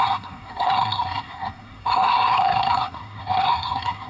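Toy bulldog's recorded snoring sound, repeating in a steady cycle of louder and softer snores, each about a second long.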